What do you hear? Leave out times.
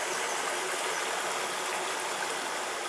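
A cooking pot with a paper plate held over it as a lid is shaken.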